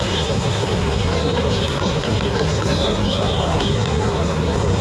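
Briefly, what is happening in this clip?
Diesel engine of an approaching Alsthom AD24C diesel-electric locomotive running, a steady low rumble that grows gradually louder as the train nears.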